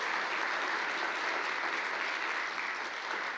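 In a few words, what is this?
applause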